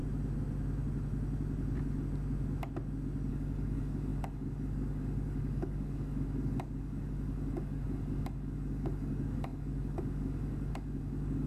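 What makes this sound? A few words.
hum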